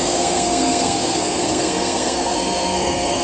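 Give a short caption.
Mollart three-spindle CNC gundrill running: a steady machine hum with several held tones over a hiss.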